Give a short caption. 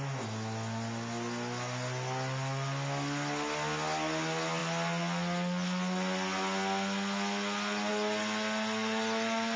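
1982 Mazda RX-7's 13B Turbo II rotary engine running on a chassis dyno under load.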